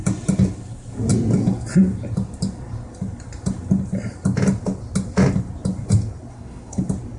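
Small tactile pushbuttons on a Digilent FPGA development board clicking as a finger presses them in quick, irregular succession, like typing, over a faint low steady hum.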